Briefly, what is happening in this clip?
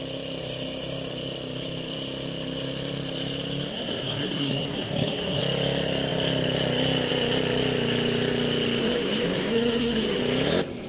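Turbocharged diesel pickup engines at full throttle pulling a weight-transfer sled, a loud steady drone whose pitch creeps upward.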